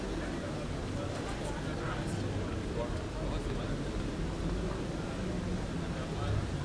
Pl. des Terreaux, Lyon, France - Place des Terreaux
Lace des Terreaux la fontaine les passants...
30 September, 13:10